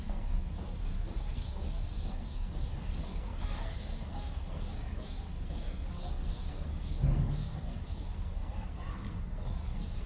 Triq It-Dejqa, Victoria, Malta - afternoon street ambience
Gozo island, Victoria, Triq It-Dejqa, afternoon ambience in a small street
(SD702 DPA4060)